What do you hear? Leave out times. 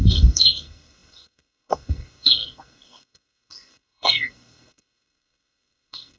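Close-miked eating sounds: a few short mouth smacks and breathy puffs while chewing, separated by quiet.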